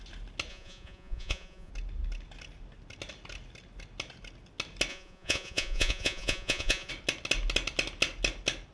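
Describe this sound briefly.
Paintball markers firing in rapid strings of pops, on and off.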